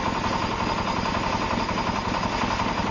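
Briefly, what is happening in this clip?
26 hp single-cylinder ZS1110 diesel engine running steadily with a rapid, even knock, belt-driving an air compressor pump.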